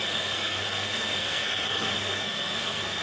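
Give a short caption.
Fein KBM 50 Auto magnetic core drill running under automatic feed, cutting a 50 mm hole in steel plate with a core cutter: a steady motor whine.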